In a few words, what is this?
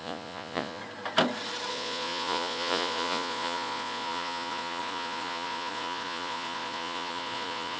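car engine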